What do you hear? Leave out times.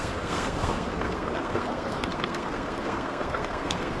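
River current flowing and rippling past a gravel bank: a steady rush of water.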